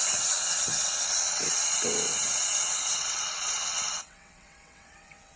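Loud steady receiver hiss from the speaker of a boxed Icom IC-2N 2-metre FM handheld transceiver with its squelch open. It cuts off suddenly about four seconds in as a front-panel knob is turned.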